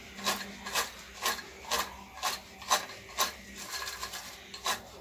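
Crispy fried potato cubes tossed in a ceramic bowl, a rattling swish about twice a second.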